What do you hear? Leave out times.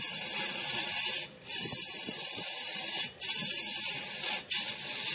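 Turning tool cutting into a redwood blank spinning on a large wood lathe: a steady, hissing scrape, broken often by brief gaps.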